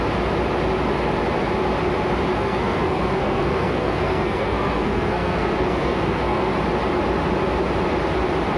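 Marine diesel machinery running steadily in a tugboat's engine room: a loud, constant drone with a steady hum and no change in speed, heard from the engine control room.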